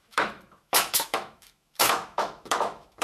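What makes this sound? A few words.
nail gun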